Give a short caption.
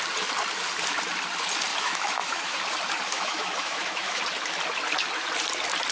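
Shallow, rocky woodland brook trickling steadily over stones.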